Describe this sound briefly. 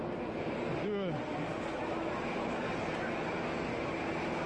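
Busy roller-coaster loading-station ambience: many people talking at once.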